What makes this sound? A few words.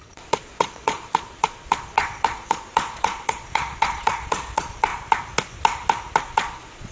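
knife chopping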